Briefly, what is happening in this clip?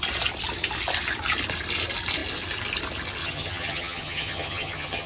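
A stream of water from a garden hose pouring steadily into a shallow inflatable paddling pool, with small splashes now and then.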